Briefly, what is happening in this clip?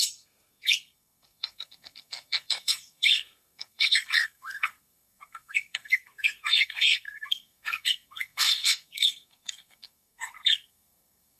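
A budgerigar chattering and warbling in short scattered chirps.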